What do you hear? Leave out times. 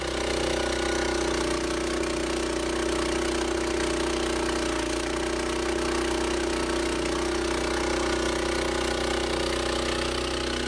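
The Kärcher 3000 PSI pressure washer's 9 hp Honda single-cylinder engine catches on the pull cord, started on choke with the water still off, and settles into a steady run.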